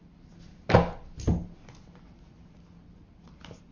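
Deck of tarot cards being handled: a sharp tap about a second in and a second tap half a second later, then a few faint clicks.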